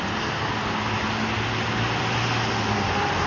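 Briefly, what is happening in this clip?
Road traffic on a wet street: a steady hiss of tyres on wet asphalt.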